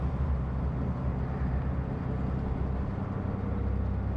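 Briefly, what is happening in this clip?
Diesel railcar heard from inside the car as it pulls away from a station and accelerates.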